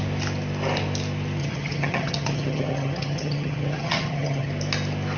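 A hand rubbing a thick marinade over raw chicken pieces in a baking tray: faint wet squishes and sticky clicks, scattered through, over a steady low hum.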